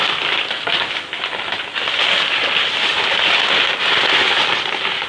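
Tent fabric rustling and crinkling steadily with many small crackles as the new Vango Helvellyn 200's packed flysheet is handled, pulled from its bag and unfolded.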